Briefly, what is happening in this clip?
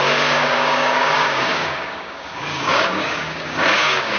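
Monster truck engines revving hard and dropping back again and again as the trucks power across a dirt track. There are loud bursts of acceleration.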